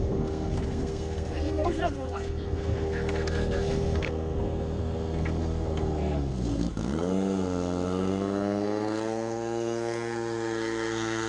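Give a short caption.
Portable fire pump's engine running at high revs and pumping water through the hoses.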